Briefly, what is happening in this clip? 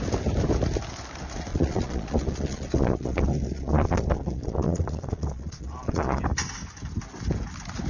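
Racing pigeons' wings clattering as flocks burst out of opened metal release crates and take off, mixed with the knocks of crate doors and lids, in a continuous irregular racket of flaps and knocks.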